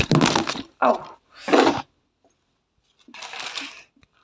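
Camera being bumped and handled: a quick run of knocks and clatter at the start, then a short rustle about three seconds in.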